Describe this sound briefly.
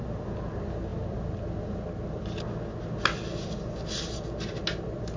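Steady low background hum, with intermittent crinkling and rustling as a shrink-wrapped cardboard CD package is unwrapped and opened and the disc taken out.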